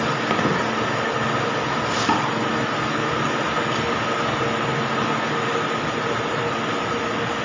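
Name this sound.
tennis ball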